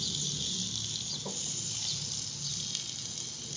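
Raw chicken drumsticks sizzling on the hot grates of a portable gas grill as they are laid down, a steady hiss with faint crackles over a low steady hum.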